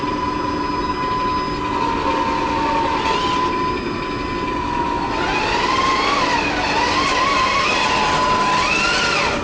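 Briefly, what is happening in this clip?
1:16 scale RC model tanks driving, the Tamiya Leopard 2A6 towing the Hooben T-55: a motor whine that rises and falls in pitch several times as they speed up and slow down, over a steady high tone.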